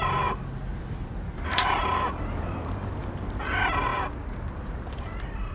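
Bantam roosters crowing: three clear crows about two seconds apart and a fainter one near the end, with a sharp click as the second crow begins.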